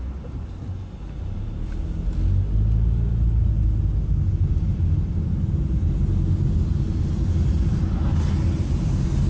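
Car driving, heard from inside the cabin: a steady low engine and road rumble that grows louder about one and a half to two and a half seconds in as the car picks up speed.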